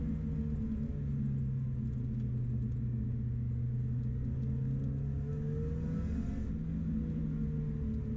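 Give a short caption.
Mazda Miata's four-cylinder engine with a straight-piped exhaust, heard from inside the cabin while driving: the engine note rises and falls with the throttle.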